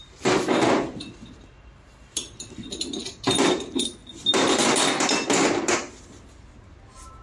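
Metal engine parts clinking and knocking together as they are handled, with faint metallic ringing and a couple of longer bursts of rubbing and scraping.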